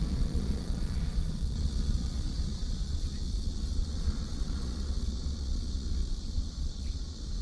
大牛稠, 桃園市大園區 - Near the airport runway
Near the airport runway, Cicada and bird sound, The plane flew through